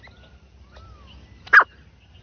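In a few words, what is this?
francolin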